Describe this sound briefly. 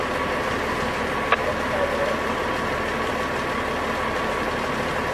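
Steady hum of idling emergency vehicles, an ambulance and fire trucks.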